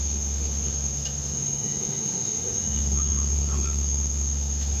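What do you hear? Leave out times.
Dash 8 Q200 twin turboprop engines running, heard inside the cockpit: a steady low propeller drone with a constant thin high whine above it.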